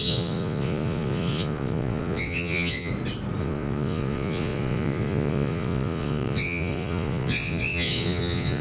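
Lovebirds squawking in short, shrill bursts of calls, a few scattered groups with a busier run of calls near the end.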